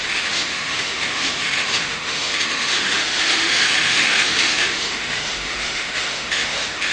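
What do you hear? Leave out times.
Lego train running on plastic track: the Power Functions train motor whirs steadily through its gears as the wheels roll.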